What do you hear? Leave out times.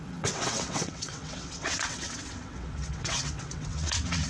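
Gift packaging rustling and crinkling as it is handled.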